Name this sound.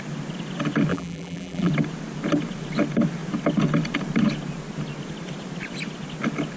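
birds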